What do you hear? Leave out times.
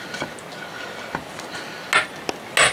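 A sledgehammer's iron head being knocked onto its wooden handle: about a dozen sharp knocks at uneven intervals, each with a brief metallic ring.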